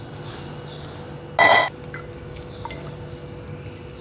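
A single sharp metallic clink with a short ring about one and a half seconds in: a utensil striking the stainless-steel mesh strainer or its bowl while soaked rose petals are pressed to drain the rose water. A few faint ticks and scrapes of the pressing come before and after it.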